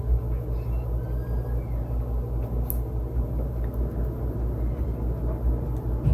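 A steady low rumble, heaviest in the deep bass.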